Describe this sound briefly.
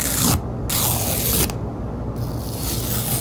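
Masking tape being peeled off the paper edges of a small painting, strip after strip: long crackly rips with short pauses between them.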